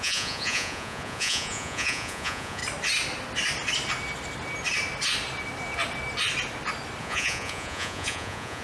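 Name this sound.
magpie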